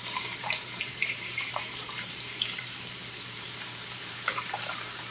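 Pork and chicken frying in an aluminium wok with a soft, steady sizzle, broken by a few light clicks of a metal ladle as raw chicken livers are scooped into the pan.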